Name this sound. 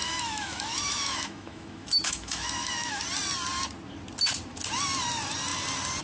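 film camera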